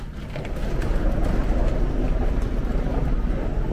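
Airport check-in hall background noise: a steady low rumble that swells up about half a second in and holds.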